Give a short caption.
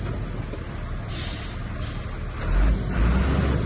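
Heavy diesel earthmoving machinery working, its engine rumbling and swelling under changing load. Several short, sharp hissing bursts cut through it over the span.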